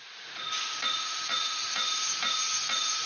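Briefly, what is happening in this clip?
CNC milling machine cutting aluminium with an end mill.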